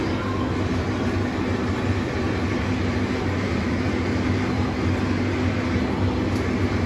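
Steady low machine hum with an even rushing noise, the running din of commercial kitchen equipment around vertical doner grills.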